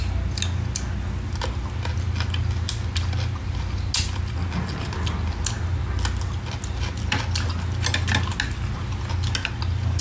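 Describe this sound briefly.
Close-up eating sounds: chewing and crunching of roast pork, with chopsticks and a metal spoon clicking and tapping against a ceramic plate, in scattered sharp clicks. A steady low hum runs underneath.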